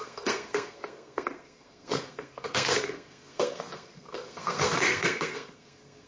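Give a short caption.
Handling noise as a cine camera is lifted out of its foam-lined hard case and the case lid is shut and the case moved: a string of clicks, knocks and scraping.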